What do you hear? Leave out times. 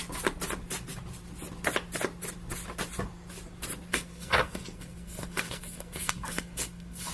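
A deck of tarot cards being shuffled by hand.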